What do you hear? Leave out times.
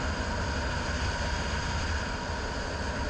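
A racing riverboat's outboard motor running steadily at speed, a loud continuous drone heard from aboard the boat.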